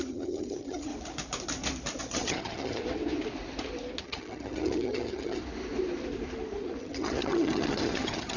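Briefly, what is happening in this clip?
Baku wide-tailed pigeons cooing continuously in low, overlapping coos.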